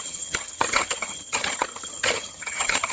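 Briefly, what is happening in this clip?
Hard plastic balls rolling and clattering down the spiral plastic ramps of a ball-drop tower toy: a steady stream of rapid clicks and rattles as balls drop from tier to tier and land at the base.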